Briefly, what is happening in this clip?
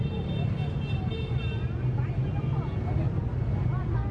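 Steady hum of busy street traffic, mostly motorbikes.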